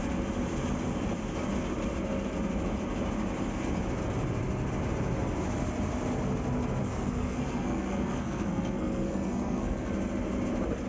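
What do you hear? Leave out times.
Combine harvester running steadily under load while harvesting soybeans, heard from inside the cab: a loud, continuous engine and threshing-machinery drone with a few steady hum tones.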